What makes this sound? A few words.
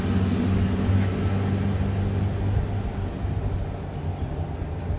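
car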